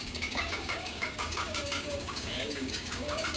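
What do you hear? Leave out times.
Quick, irregular light clicks and taps of baby cockatiels' claws on a laminate floor, with a faint wavering voice-like tone underneath.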